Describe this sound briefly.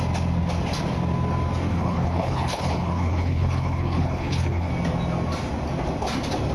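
Running noise inside a Kanto Railway Joso Line diesel railcar on the move.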